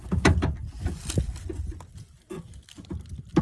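Scattered clicks and knocks of pliers gripping and turning a brass flare nut on a copper LP gas line, tightening a fitting that leaked, over a low rumble.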